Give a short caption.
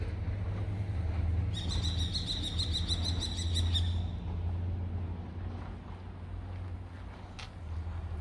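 Outdoor rumble with a steady low buffeting, like wind on the microphone.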